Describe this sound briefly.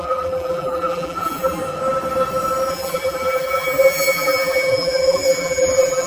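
Empty ore wagons rolling past with a steady wheel squeal over the rumble of wheels on the rails.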